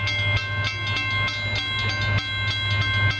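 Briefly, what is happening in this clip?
Railroad crossing signal bells ringing continuously while an approaching Canadian National freight's diesel locomotive makes a low drone that grows steadily louder.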